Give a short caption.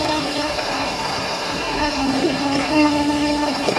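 Greater prairie chickens booming on the lek: a low, steady moaning hoot that runs almost without a break, stepping slightly up and down in pitch. Faint higher calls sound above it.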